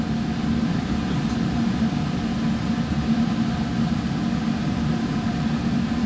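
Steady ventilation hum of a laboratory fume hood's exhaust fan, an even rushing noise with a constant low tone and fainter higher tones.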